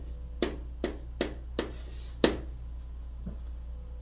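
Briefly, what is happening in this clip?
Chalk writing on a green chalkboard: a quick irregular run of short taps and scrapes as each stroke of the letters is drawn, a few strokes louder than the rest.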